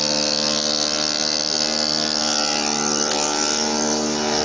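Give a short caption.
Sears Gamefisher 3 hp two-stroke outboard motor running steadily under way, pushing a 12 ft boat.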